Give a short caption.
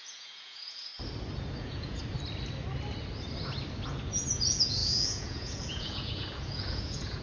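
Birds chirping and singing, with a few loud chirps, over the steady rush of a small babbling stream.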